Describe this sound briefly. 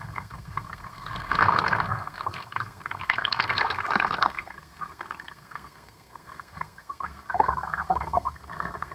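Water being dumped out of a plastic shipping bag into a styrofoam container, splashing and sloshing in two spells with a quieter moment between.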